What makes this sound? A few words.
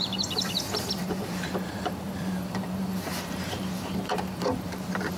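mounting bracket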